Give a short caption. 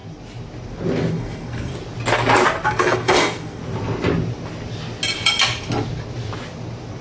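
Metal cookware clattering: a stainless-steel wok and its dome lid knocking and clinking.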